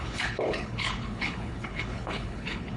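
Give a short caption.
Close-up eating sounds: chewing and wet lip-smacking on sauced chicken wings, a run of irregular short clicks and smacks.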